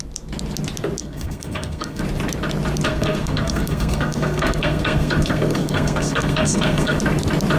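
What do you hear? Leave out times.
Pencils scratching and tapping on paper and desktops.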